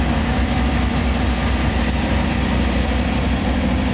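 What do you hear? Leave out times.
Diesel locomotive engine running with a steady, deep drone while it shunts a rake of passenger coaches.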